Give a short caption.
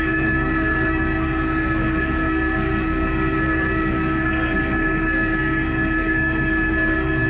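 A steady drone of several held tones, unchanging in pitch and level.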